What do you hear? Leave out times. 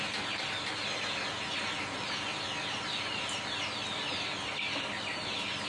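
Barnyard fowl and small birds chirping and clucking, a dense, continuous chatter of many short falling calls, over a faint steady hum.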